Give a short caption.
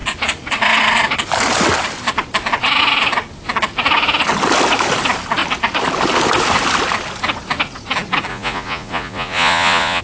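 Great crested grebes giving loud, harsh, repeated calls in a territorial quarrel between neighbouring birds.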